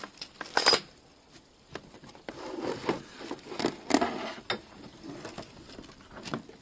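Unpacking noises: plastic packaging rustling and the cardboard box and a lawn mower's folded handle being shifted, in scattered knocks, clicks and rustles. A sharp rustle about half a second in is the loudest.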